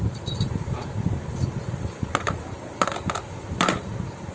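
Small metal parts from a starter motor's Bendix drive (steel washers, bushings and a ring) clinking against each other and against a plastic tub as they are handled and set down. Several sharp clinks come mostly in the second half.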